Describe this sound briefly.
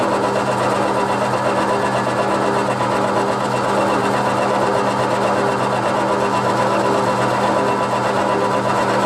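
Milling machine with a slitting saw cutting a slot into a steel sleeve: a steady machining run with a fast, even chatter of the saw teeth in the cut.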